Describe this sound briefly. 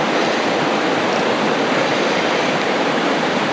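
Steady, even hiss of outdoor background noise, with no reel clicks, splashes or other distinct sounds standing out.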